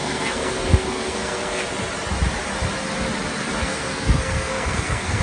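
Steady hum of a shop fan, with a few low thumps.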